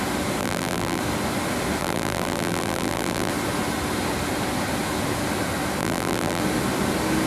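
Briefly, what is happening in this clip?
Steady cabin noise of a Boeing 767-300ER taxiing: jet engines at low power and cabin air, with a faint steady hum.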